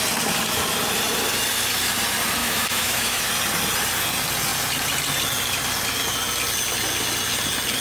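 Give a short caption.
Model train running on the track: the HO-scale TYCO Mantua 0-4-0 switcher's small electric motor whines as it pushes a short train of cars. The steady rolling hiss of wheels on rail sits under the whine, which wavers in pitch as the speed changes.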